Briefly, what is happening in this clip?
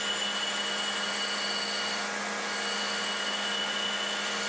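Belt grinder running with a forged steel axe head pressed against the belt, a steady grinding whir.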